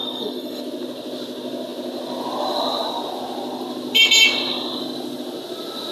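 A horn beeping twice in quick succession, two short high-pitched toots about four seconds in, over steady background noise.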